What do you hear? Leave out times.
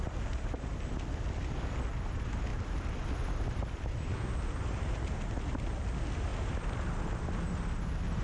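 Yamaha FJR1300's inline-four engine running on the move under heavy wind noise.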